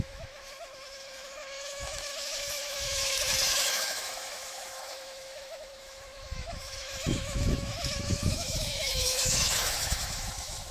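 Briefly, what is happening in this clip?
The brushless electric motor of a 3D-printed RC racing boat (a Tenshock Viper 1515 driving a flexible shaft) whines as the boat runs at speed.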